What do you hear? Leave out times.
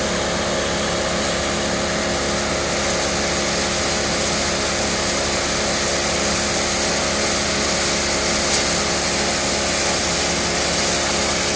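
Heavy machinery engine running steadily at one constant speed, from the tree crew's boom truck or wood chipper.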